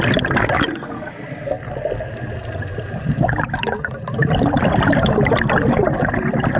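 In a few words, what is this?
diver bubbles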